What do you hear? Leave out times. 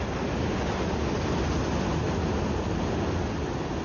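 Pacific Ocean surf breaking and washing over a rocky shore.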